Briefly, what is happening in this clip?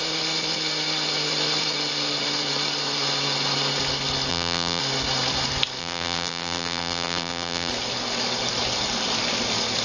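Steady rain hissing on wet paving, with water gushing from the open bung hole of a full wooden rain barrel and splashing onto a rock and the stones below.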